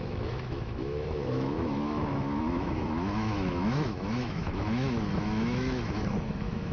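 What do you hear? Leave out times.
Off-road motorcycle engine revving up and down with the throttle along a dirt trail, over a rush of wind and tyre noise.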